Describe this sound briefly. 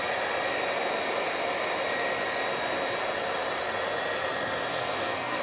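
Hair dryer blowing steadily with a faint high whine, aimed at a refrigerator door's rubber gasket to warm it so the seal reshapes and the door closes completely.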